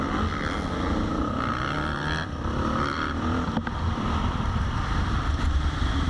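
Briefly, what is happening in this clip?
KTM 350 SX-F single-cylinder four-stroke motocross bike ridden around a dirt track, heard on board. The engine revs up in steps through the gears and drops back again and again.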